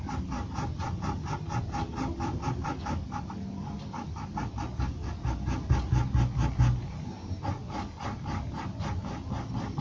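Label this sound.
pencil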